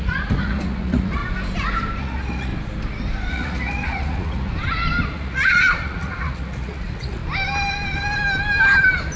YiJiang Park, Taipei City - Kids game noise
Kids game noise, Sitting in the park, Traffic Sound, Birds sound
Please turn up the volume a little.
Binaural recordings, Zoom 4n+ Soundman OKM II
Taipei City, Taiwan, 17 February 2014